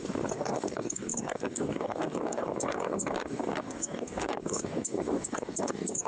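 Spinning fishing reel being cranked to bring in a line with a small fish on it: a dense run of quick clicks and knocks, mixed with rubbing and knocking on the handheld camera.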